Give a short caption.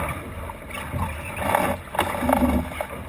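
Water rushing and splashing along the hull of a Thistle sailing dinghy moving through choppy water, in uneven surges.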